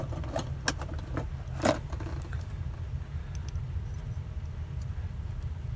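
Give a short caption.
Crop-A-Dile hole punch being worked on a metal bottle cap.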